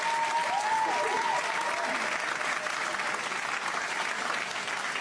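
Crowd applauding, a dense steady clatter of clapping, with the tail of a tune fading out in the first two seconds.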